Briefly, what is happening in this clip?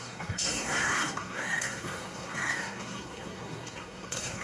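Flat spatula stirring chicken pieces in gravy in a metal kadai.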